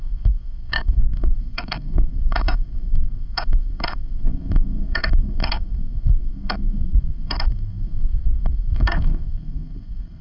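On-screen keypad clicks from a CNC simulator app as G-code is typed on a phone: about a dozen short, sharp, irregular clicks over dull low knocks of fingertip taps and a steady low hum.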